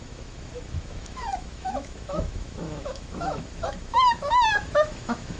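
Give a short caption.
Three-week-old German Shepherd puppies whimpering and squealing as they wrestle: a string of short, high, wavering squeaks.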